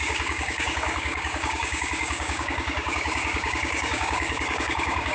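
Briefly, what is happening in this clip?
A tubewell's pump engine running steadily with a fast, even beat, over the rush of water gushing from its outlet pipe into the tank.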